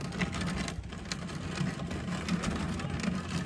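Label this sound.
ice crunching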